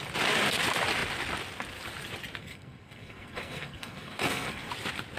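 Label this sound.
branches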